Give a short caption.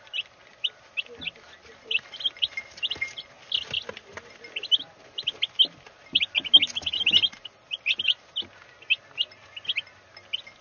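A brood of week-old chicks peeping: many short, high cheeps in quick succession.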